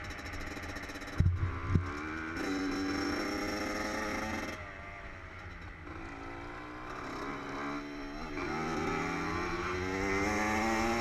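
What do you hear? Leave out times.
Two-stroke dirt bike engine revving hard and easing off again and again as the rider shifts through the gears.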